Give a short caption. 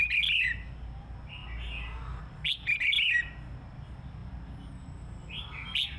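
Red-whiskered bulbul singing.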